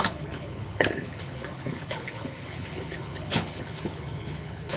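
About five sharp, separate clicks and knocks of plastic and metal parts being handled as the white plastic coupling is worked off the splined transmission shaft of a Haceb top-load washing machine.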